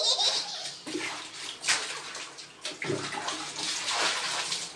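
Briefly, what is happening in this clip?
Water sloshing and splashing in a series of short splashes: a plastic mug dipping into and lifting water from a plastic bucket, and a small child standing in a shallow plastic tub of water.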